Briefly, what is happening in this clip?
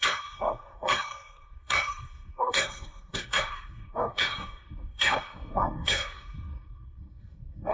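Hammer blows on metal while the flagpole is fastened tight in its wooden post.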